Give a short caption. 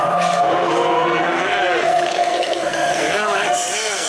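Haunted-maze soundtrack.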